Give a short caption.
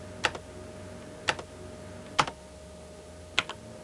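Steady low electrical hum with a thin high tone, broken by six sharp, irregularly spaced clicks, like recording noise in a blank gap on a videotape.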